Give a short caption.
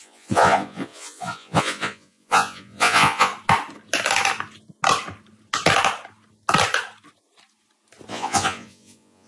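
Giant silicone pop-it fidget toys being handled, slid and stacked on a tabletop.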